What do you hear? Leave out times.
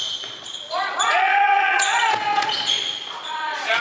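Basketball game in a gym: rubber-soled sneakers squeaking sharply and often on the hardwood floor, a basketball bouncing, and players' shouts, all echoing in the hall.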